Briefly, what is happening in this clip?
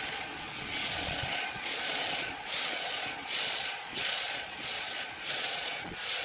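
Wood being cut on a lathe by a turning tool: a continuous scraping with many short, irregular catches.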